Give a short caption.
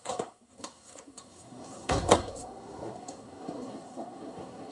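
Clothes rustling as laundry is handled and loaded into a tumble dryer's drum.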